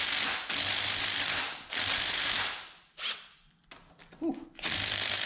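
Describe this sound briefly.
Small cordless power driver rattling in repeated bursts on a stuck bolt of an ATV cylinder head cover, with short pauses between tries; the bolt is not coming loose.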